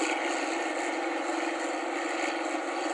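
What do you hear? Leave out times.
New Holland 8060 combine harvester running steadily while cutting rice: an even engine and machinery drone with a strong low hum and a hiss over it, unchanging throughout.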